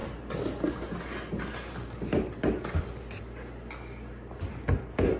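Light knocks and clicks of an egg and a plastic mixing bowl being handled at a kitchen counter, ending in three sharper taps about a quarter of a second apart near the end.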